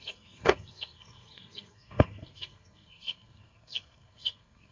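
A cat chewing and smacking wet cat food, quiet wet clicks coming about every half-second, with two sharper clicks about a second and two seconds in.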